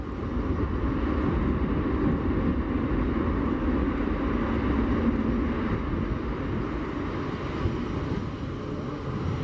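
Jet engine noise from a Boeing C-17 Globemaster III's four Pratt & Whitney F117 turbofans running at taxi power as the aircraft turns on the runway. It is a steady, low rumbling noise that swells about a second in and then holds.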